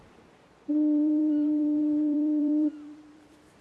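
A foghorn sounding its fog signal, the blast it gives once a minute in fog: one steady, low blast of about two seconds. It starts about a second in, cuts off sharply and leaves a faint tone dying away for under a second.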